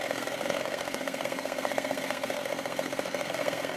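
Freshly reassembled 1970s Eager Beaver 10-inch two-stroke chainsaw engine running steadily at an even speed.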